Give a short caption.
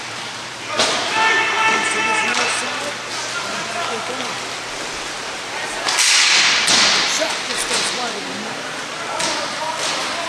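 Inline hockey play in a rink: several sharp cracks of sticks hitting the puck and the puck striking the boards, with players shouting between them.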